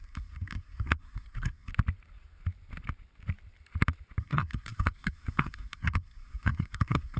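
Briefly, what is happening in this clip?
Skis scraping and chattering over packed snow, with a rapid, irregular run of sharp knocks and a low rumble of wind buffeting on a helmet-mounted action camera.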